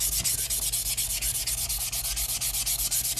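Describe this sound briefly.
Hand sanding of a glazed ceramic pot: fast back-and-forth strokes of sandpaper scratching over the glossy glaze to take it down to a matte surface like sea glass.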